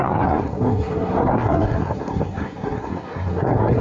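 Gusty wind buffeting the microphone, swelling and fading, strongest at the start and again near the end.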